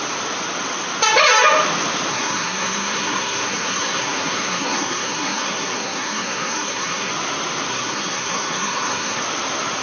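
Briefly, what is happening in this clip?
Heavy rain falling steadily, a continuous hiss of water.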